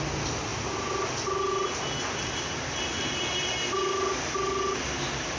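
Telephone ringing tone heard down the line: two British-style double rings, each a pair of short beeps, about three seconds apart, over a faint hiss. It is the call ringing out before it is answered.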